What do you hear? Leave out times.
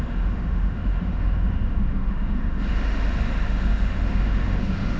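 Steady low rumble of idling vehicle engines heard from inside a car.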